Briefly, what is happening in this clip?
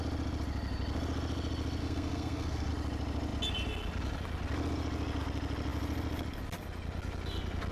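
Motorcycle engine running at low speed as the bike is ridden slowly and brought in to the kerb, a low, steady engine note heard close from the rider's own bike.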